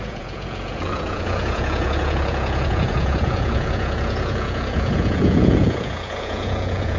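Isuzu truck's diesel engine running at low speed as the truck is eased a short way forward, with a brief louder surge about four and a half seconds in.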